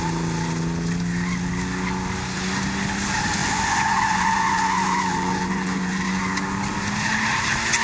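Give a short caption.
Nissan Skyline drifting: the engine held at high revs, its pitch wavering up and down, with the rear tyres squealing in long stretches.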